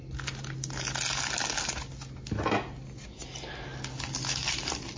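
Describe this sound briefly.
Paper wrapper of a basketball card wax pack being torn open and crinkled, with irregular rustling and sharp clicks of the cards being handled.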